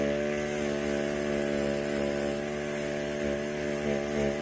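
Six two-stroke weed-trimmer engines of an RC pulling tractor being spun over together: a loud, steady mechanical hum at an even pitch.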